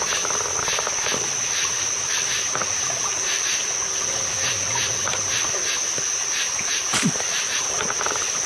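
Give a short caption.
Night insect chorus, a steady high-pitched trill.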